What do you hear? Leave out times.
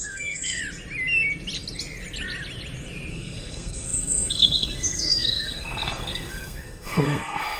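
Many small birds chirping and twittering, a morning chorus, over a low steady background hum.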